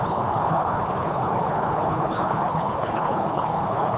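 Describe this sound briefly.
Shallow stream running steadily, a constant rushing, with birds giving short, high chirps here and there.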